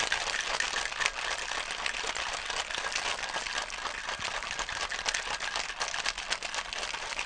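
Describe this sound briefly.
Ice cubes rattling inside a sealed cocktail shaker as it is shaken vigorously, a fast, steady, continuous rattle.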